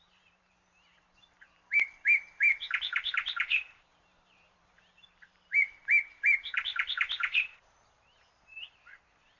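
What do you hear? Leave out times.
A songbird singing.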